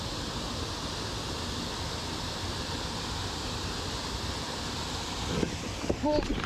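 Steady rush of water pouring over a small concrete spillway weir and out of a culvert. Near the end comes a short cry, then a brief loud beep of a censor bleep.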